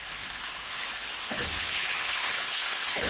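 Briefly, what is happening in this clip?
Cabbage, onions and bell peppers sizzling gently in a skillet as they are tossed with metal tongs.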